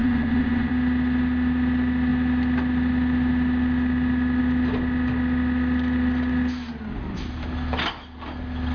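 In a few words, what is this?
garbage truck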